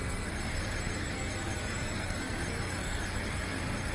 On the platform, Train traveling through, Trains arrive at the station, Binaural recordings, Zoom H4n+ Soundman OKM II
Yilan County, Taiwan, 7 November